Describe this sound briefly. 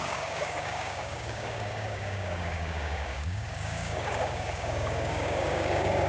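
Jeep CJ-7 engine revving hard under load as it climbs a steep snowy slope, pitch rising and falling repeatedly, with a dense rushing noise of tyres churning through snow and dirt.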